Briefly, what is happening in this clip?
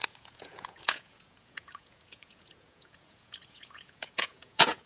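Boiled crabs being broken apart by hand: scattered sharp cracks and snaps of shell as the top shell is prised off the body.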